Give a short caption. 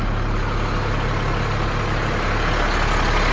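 The diesel engine of a 2003 Freightliner FL80 Vactor truck idling steadily, heard first from inside the cab.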